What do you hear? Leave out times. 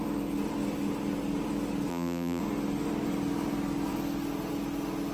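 CNC high-speed wire straightening machine running, feeding wire through its straightening rollers.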